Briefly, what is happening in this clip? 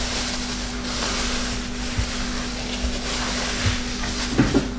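Kitchen handling sounds during dough making.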